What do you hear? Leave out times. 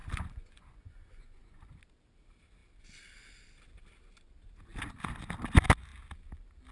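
A caver crawling through a tight rock passage: irregular bouts of clothing and gear scraping and rustling against the rock, with several sharp knocks.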